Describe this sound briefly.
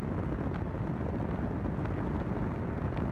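A car engine accelerating hard, its pitch climbing in steps through gear changes.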